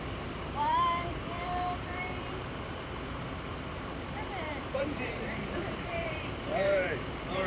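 Scattered voices of a small group talking and calling out in short snatches over a steady low rumble.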